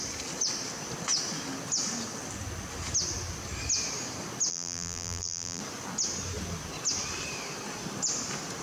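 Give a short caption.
A bird calling over and over.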